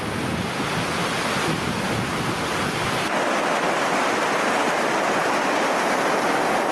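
Ocean surf: waves breaking and washing up a beach as a steady rushing noise, which turns louder and hissier about three seconds in.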